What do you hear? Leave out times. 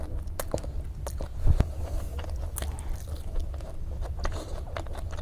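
Close-miked chewing and biting of a flaky cube pie, a laminated pastry filled with black sesame cream, with many small crisp crackles.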